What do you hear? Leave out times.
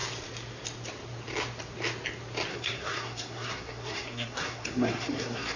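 A person chewing a mouthful of raw, thick-walled Stocky Golden Roaster sweet pepper, with crisp scattered crunches.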